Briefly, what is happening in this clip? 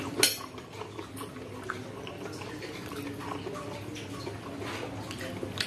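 Metal fork clinking and scraping against a ceramic bowl while stirring and lifting a tangle of fried instant noodles: scattered light ticks.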